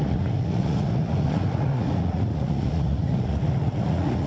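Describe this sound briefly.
Compact demolition derby car engines running hard, the pitch rising and falling again and again as they rev. A few short knocks stand out.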